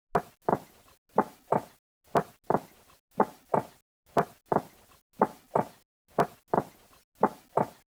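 Heartbeat sound: paired lub-dub thumps about once a second, eight beats in all, with dead silence between them.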